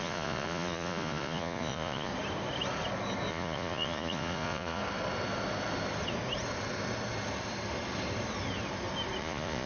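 Radio-controlled Komatsu PC270 model hydraulic excavator working, its electric hydraulic pump and motors whirring steadily while it digs and swings, with several short rising and falling whines as the controls are moved.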